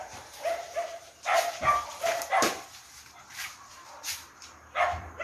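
A dog barking in quick runs of short barks, pausing in the middle and barking again near the end.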